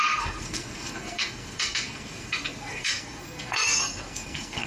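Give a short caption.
A dog barking.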